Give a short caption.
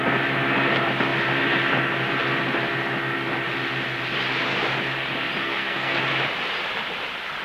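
Outboard motor of a small open fishing boat running steadily under way, with water and hull rush over the engine drone.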